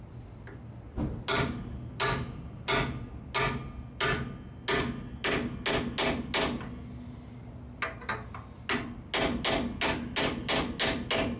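Hammer tapping a metal driver held in the end of a GM 10-bolt 7.5-inch rear axle tube, seating a new part in the axle housing. About a dozen strikes, quickening, then a pause of about a second and a faster run of about fifteen strikes. A short, louder clunk near the end.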